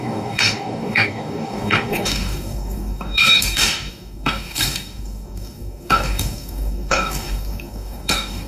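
A knife cutting through cooked beetroot and knocking on a bamboo cutting board, three sharp knocks. Then metal utensils clinking and scraping against a glass bowl as diced beet and corn are tossed, irregular ringing clinks with the loudest pair about halfway through.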